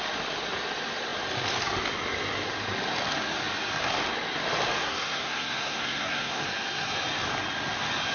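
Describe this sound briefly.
LG CordZero cordless stick vacuum running steadily with a high motor whine and rushing air as its roller floor head is pushed over a wooden floor.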